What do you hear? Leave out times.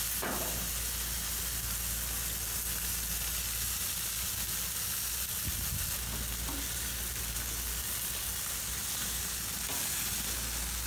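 Longganisa pork sausages sizzling on hot grill grates, a steady high hiss. A few short sharp clicks come from metal tongs touching the grate as the sausages are turned.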